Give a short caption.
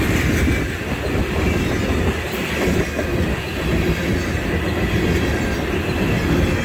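Ethanol tank cars of a freight train rolling past close by: a steady loud rumble of steel wheels on rail, with repeated clicks as the wheels cross the rail joints.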